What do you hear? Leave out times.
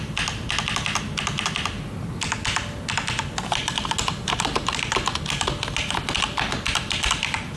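Typing on a Mountain Everest Max mechanical keyboard with Cherry MX Red linear switches.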